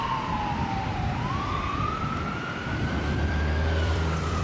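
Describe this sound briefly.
Rescue ambulance siren running on wail, slowly rising and falling in pitch.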